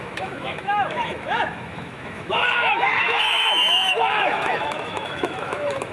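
Field hockey players shouting and calling to one another during practice, the calls short and rising and falling, with a louder stretch of calls about halfway through.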